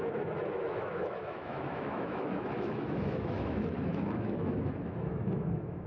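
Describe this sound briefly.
Eurofighter Typhoon's twin Eurojet EJ200 turbofans heard from the ground as loud, continuous jet noise during a display pass.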